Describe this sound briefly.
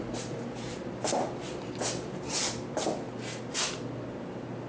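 Hampton Bay Waterton ceiling fan running on medium with a faint steady motor hum, which is hardly audible.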